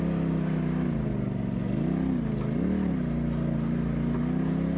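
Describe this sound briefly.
Side-by-side UTV engine heard from the cockpit, revving up and down over and over with short throttle blips while the machine crawls a rough dirt trail.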